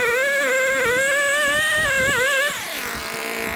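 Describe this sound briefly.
Gas string trimmer running at high revs, its pitch wavering up and down as it cuts down old grass and roots to bare soil.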